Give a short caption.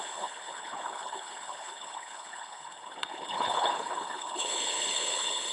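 A scuba diver breathing through a regulator underwater, heard through the camera housing: a high hiss as air is drawn in.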